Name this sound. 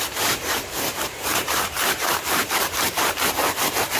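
rubbing leaves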